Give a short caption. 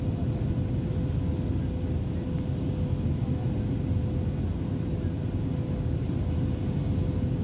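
Cabin noise of a Boeing 737-800 in flight, heard from a window seat over the wing: a loud, steady rush of airflow and CFM56 turbofan engine noise with a faint steady hum riding on it.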